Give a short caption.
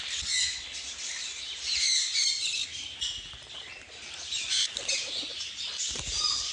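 A flock of pet parrots, sun conures among them, chirping and squawking together, with wings flapping as birds flutter around.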